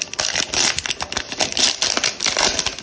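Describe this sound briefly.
Silver foil wrapper of a Panini Mosaic football card pack crinkling and crackling as it is torn open and the cards are pulled out.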